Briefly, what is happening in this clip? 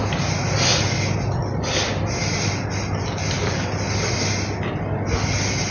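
Close-miked eating sounds of someone eating rice and curry by hand.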